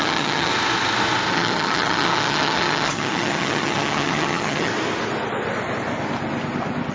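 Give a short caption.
Truck engine running with its belt-driven car A/C compressor, converted to an air compressor, pumping air into a small tank. The compressor is a little noisy, which the owner puts down to it being low on oil.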